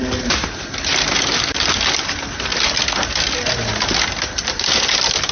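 Plastic bag rustling, then dry branches crackling and snapping as they are broken up by hand: an irregular run of sharp cracks, loudest about five seconds in.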